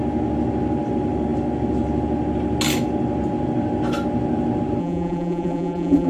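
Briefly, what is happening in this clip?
Steady droning hum with several fixed tones, from the equipment at a lampworking torch bench, with about five light clicks and clinks of glass rods and stringers being handled.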